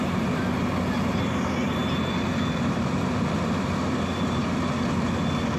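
Compact rice combine harvester running steadily as it cuts and threshes standing rice: an even engine drone with the rattle of the machinery.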